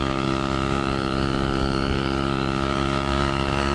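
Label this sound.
motorcycle engine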